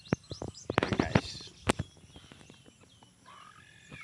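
Sharp clicks and knocks in the first two seconds, then birds calling with short whistled notes that slide down in pitch from about three and a half seconds in.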